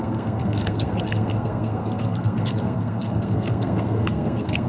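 A small dog licking and chewing soft wet food from a person's hand: faint, quick wet smacks and clicks, over a low steady hum.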